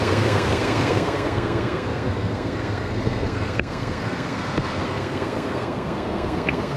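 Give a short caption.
Mountain stream rushing over rocks in small waterfalls and cascades, a steady wash of water.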